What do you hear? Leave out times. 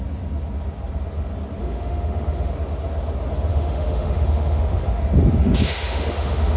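Class 67 diesel-electric locomotive approaching with a rake of Mark 4 coaches, its engine's deep drone growing steadily louder.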